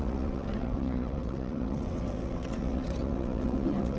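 Vaporetto water bus's diesel engine running at a steady cruise, heard from on board as a constant low drone with a steady hum.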